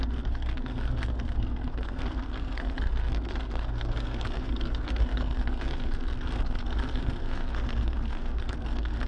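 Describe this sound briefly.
A quiet stretch with scattered clicks and knocks.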